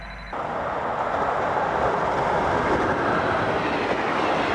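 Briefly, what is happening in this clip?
Passenger train coaches passing close at speed.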